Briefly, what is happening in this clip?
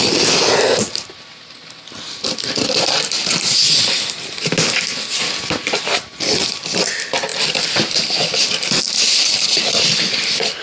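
Cardboard shipping box being torn open and handled: packing tape ripping, flaps scraping and rustling, and cellophane-wrapped cigar packs crinkling, in irregular bursts with a few sharp knocks.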